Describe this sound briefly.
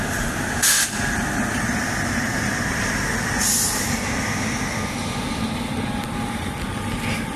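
Indian Railways WAG-9 electric locomotive passing slowly.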